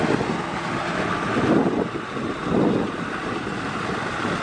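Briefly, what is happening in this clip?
Kubota M6040SU tractor's diesel engine running steadily as it works a rotary tiller through a rice field.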